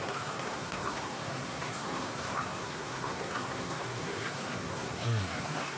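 Steady outdoor water noise, a continuous rush with many scattered drip-like ticks, as of rain or running water. A brief low hum from a voice, falling in pitch, about five seconds in.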